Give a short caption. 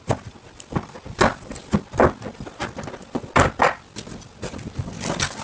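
Irregular clicks and knocks of drain and overflow fittings being handled and fitted into an acrylic bathtub, with half a dozen sharper knocks among many lighter taps.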